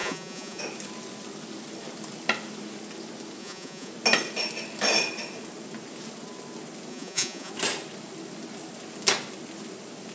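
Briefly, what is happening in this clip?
Omelet sizzling in a nonstick frying pan while a slotted metal spatula scrapes and taps against the pan in irregular sharp knocks, pushing the egg and fillings together.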